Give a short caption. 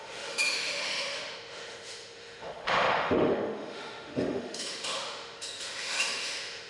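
Iron weight plates being slid on and off a barbell sleeve, clanking against the bar and each other: about half a dozen sharp metal knocks, some with a brief ring.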